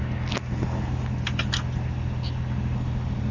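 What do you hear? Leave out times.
Plastic car wiring-harness connectors clicking and knocking as they are handled and unplugged, over a steady low hum in the car cabin.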